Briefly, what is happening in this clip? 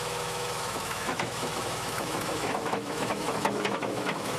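A small engine running steadily.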